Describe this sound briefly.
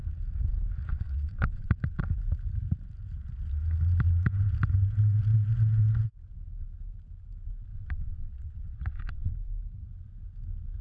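Wind rushing over an action camera's microphone during a fast powder-ski descent: a loud low rumble with frequent sharp clicks and knocks from the skis, poles and camera mount.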